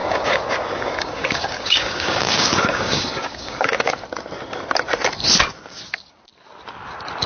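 Shuffling and footsteps on gravel with scattered clicks and knocks from handling a Beretta CX4 Storm 9mm carbine behind cover, and one sharp, loud crack just before five and a half seconds in.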